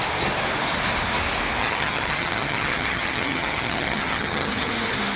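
Lionel model trains running on a large layout: a steady, dense rolling rumble and clatter of wheels on track. A faint low hum joins in past the middle.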